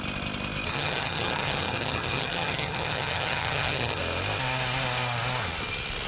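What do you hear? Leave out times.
Chainsaw running and cutting into a tree trunk to fell it, its engine pitch rising and falling with the load.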